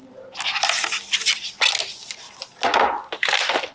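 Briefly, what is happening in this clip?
Handling sounds from unboxing an Apple Smart Folio case and iPad Air: a long run of separate sharp clicks and taps as the folio flaps are folded and the tablet is set down and picked up. Short rustling bursts come in between.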